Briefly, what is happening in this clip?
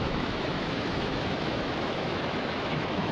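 Steady rush of ocean surf and wind on the microphone.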